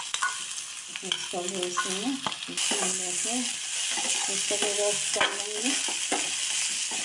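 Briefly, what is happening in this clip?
A metal spatula scrapes and stirs peanuts frying in ghee in a metal kadhai.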